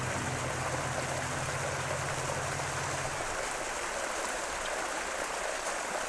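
River water rushing steadily. A low hum runs under it and stops about three seconds in.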